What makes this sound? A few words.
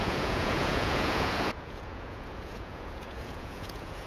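creek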